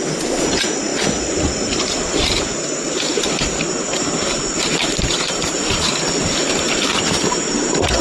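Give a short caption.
Scattered light clicks and knocks as a bundle of fishing rods with spinning reels is handled, over a steady high insect drone.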